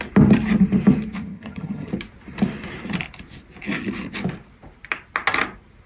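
Basket reed being handled and woven: one sharp knock about half a second in, then irregular rubbing and scraping of the reed strands, with a few quick clicks near the end.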